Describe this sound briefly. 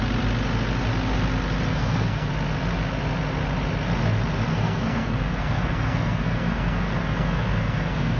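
Diesel engine of a JCB loader running steadily as it works, loading silage into a tractor-drawn feed mixer wagon.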